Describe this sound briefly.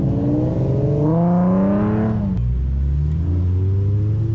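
A car engine revving up and falling back repeatedly.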